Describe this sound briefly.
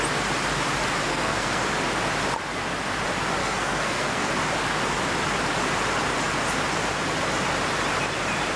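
Steady outdoor rushing noise.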